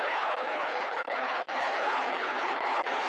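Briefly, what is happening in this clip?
A pack of dirt-track modified race cars running together at racing speed: a loud, steady engine noise from the whole field that holds level throughout.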